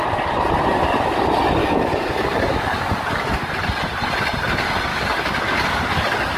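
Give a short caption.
A passenger train hauled by an EP20 electric locomotive rolling past in a steady rumble, its wheels clattering over the rails.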